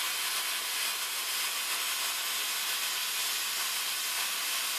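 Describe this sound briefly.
Handheld plasma cutter cutting holes in a steel plate.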